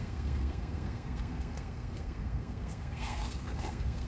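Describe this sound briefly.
Noodles being eaten.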